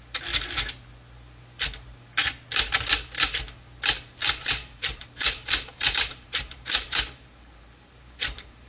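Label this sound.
typewriter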